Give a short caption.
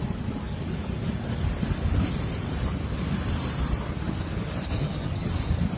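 Insects trilling high-pitched in short bouts, over a steady low rumble.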